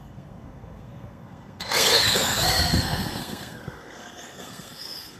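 Brushless electric motor of a Tekno MT410 RC monster truck (Arrma BLX185 on a 4S LiPo) whining as the truck launches at full throttle about one and a half seconds in. The pitch climbs quickly, then holds, and the sound fades as the truck drives off over dirt.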